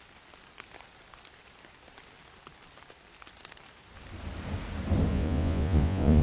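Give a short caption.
Steady rain falling on leaves.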